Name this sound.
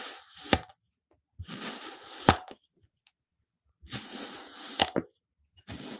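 kinetic sand cutting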